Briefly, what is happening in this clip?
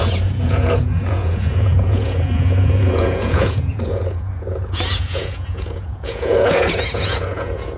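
Scale RC rock crawler (Austar SCX10 II clone with an Injora 35-turn 540 brushed motor) crawling slowly over rock, its motor and geared drivetrain growling at low throttle.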